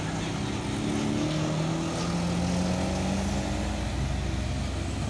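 Road traffic passing close by: the engines of a light box truck, cars and motor scooters going by, their engine tones slowly rising and falling, with a deeper engine rumble building in the second half.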